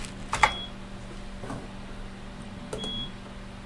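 IBM 3488 InfoWindow display station giving two short, high beeps about two and a half seconds apart as keys are pressed on it. Each beep is its alarm for an invalid key in the setup menu. Faint key clicks come with them.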